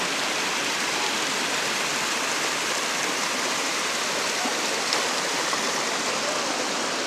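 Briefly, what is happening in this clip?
Spring-fed cascade and stream rushing and splashing over rocks.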